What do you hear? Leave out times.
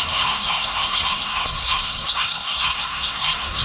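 A chorus of frogs calling from the pond.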